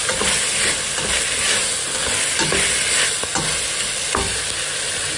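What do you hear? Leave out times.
Chopped onion, curry leaves and fennel and mustard seeds sizzling in hot oil in a stainless steel pot as they are stirred with a spoon, while the spices are tempered. A steady hiss runs under a few sharp ticks and scrapes.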